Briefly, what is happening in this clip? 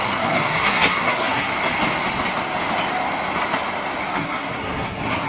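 ER2T electric multiple unit passing by on the tracks, its wheels clattering over the rail joints with a steady run of knocks.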